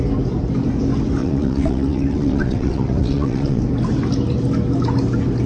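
Water trickling and dripping in a pedicure chair's basin, over a steady low hum.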